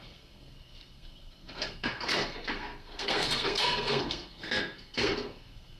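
Off-camera clattering: a run of sharp knocks, scrapes and rattles from about two to five and a half seconds in, with one or two brief metallic rings.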